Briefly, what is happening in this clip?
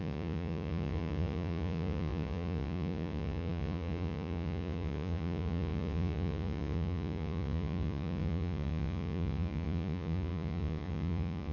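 Steady cabin roar of an Airbus A320-232 in descent, heard inside the cabin: a rush of airflow over the fuselage mixed with the hum of its IAE V2500 engines, with a faint steady whine that comes and goes.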